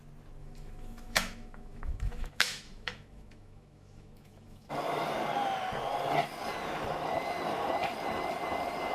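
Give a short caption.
Pancake batter being made.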